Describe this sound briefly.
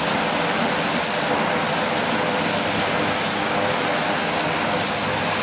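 Single-engine propeller plane running its engine on the ground while it holds at the head of the runway before take-off: a steady loud propeller drone.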